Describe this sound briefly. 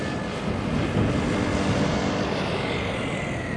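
Jet airliner passing close as it comes in to land.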